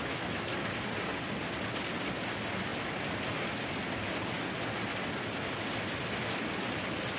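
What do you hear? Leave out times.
River pebbles pouring down through a barge's unloading opening in a steady, dense rattle, like heavy rain.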